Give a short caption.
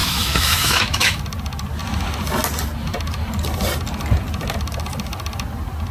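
Paper and a pen being handled on a desk.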